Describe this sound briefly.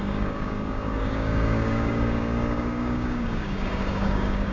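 Bajaj Pulsar NS200's single-cylinder engine accelerating hard.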